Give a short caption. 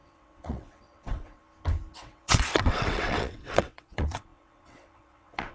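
Footsteps and knocks on a bare wooden floor, uneven and spaced out.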